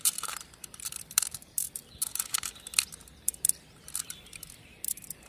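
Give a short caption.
Quick, irregular wet clicks and squelches as fingers work through the soft flesh of a large freshwater mussel and small round beads click together in the palm.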